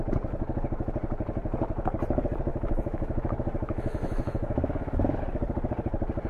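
Honda SL230's air-cooled single-cylinder four-stroke engine, fitted with an aftermarket muffler and a rejetted carburettor, running steadily under way on a rough dirt track, its firing pulses coming fast and even.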